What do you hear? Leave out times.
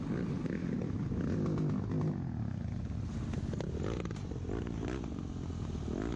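Husqvarna TE510 dirt bike's single-cylinder four-stroke engine running hard on a trail ride, its pitch rising and falling as the throttle opens and closes.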